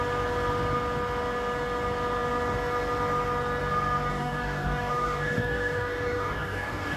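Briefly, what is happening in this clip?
Trane air-cooled chiller running, its compressors and condenser fans giving a steady whine of several pitches over a low rumble.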